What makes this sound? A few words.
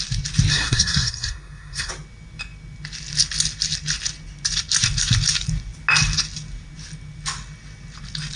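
mortar and pestle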